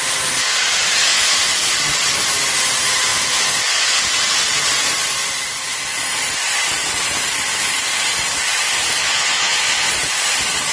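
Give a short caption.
Handheld angle grinder with a sanding disc grinding down a wooden knife handle.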